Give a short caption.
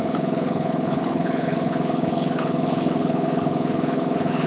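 Airbrush hissing as it sprays paint.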